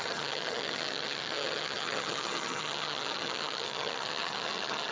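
Ornamental fountain water pouring and splashing steadily into its basin, an even rushing hiss.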